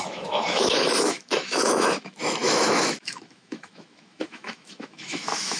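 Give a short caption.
A person eating a mouthful of very hot rice-vermicelli noodle soup close to the microphone: chewing.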